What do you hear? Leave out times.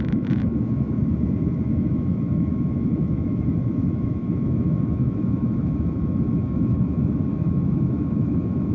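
Jet airliner cabin noise heard from a window seat: the steady, even roar of the engines and airflow, with a thin steady whine above it.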